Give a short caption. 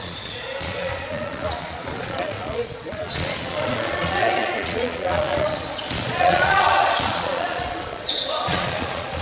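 Indoor volleyball play on a hardwood gym court: scattered ball hits and bounces over a constant murmur of voices and calls from players and onlookers, echoing in the gym.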